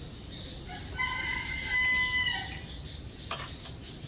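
A rooster crowing once: a single held call about a second and a half long, starting about a second in. A couple of light clicks follow near the end.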